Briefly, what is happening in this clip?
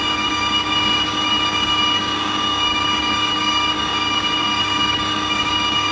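Piper Cherokee's single piston engine and propeller running steadily at low taxi power, heard from inside the cabin.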